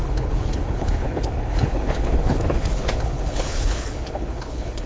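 A car driving, heard from inside: steady low engine and road rumble with scattered light clicks.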